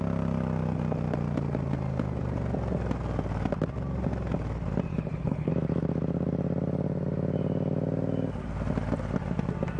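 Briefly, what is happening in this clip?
Yamaha XSR700's parallel-twin engine through an Akrapovic carbon full-system exhaust with the dB killer removed, heard from the rider's seat.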